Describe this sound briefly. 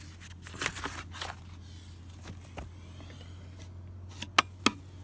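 Metal hand tools (sockets, bits, wrenches) clinking and rattling as they are handled and picked out of a plastic socket-set case: irregular sharp clicks and clatters.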